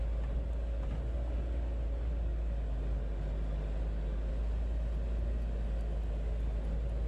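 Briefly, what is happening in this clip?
Isuzu Elf microbus on the move, heard from inside the cabin: a steady, loud, low drone of the diesel engine and road noise.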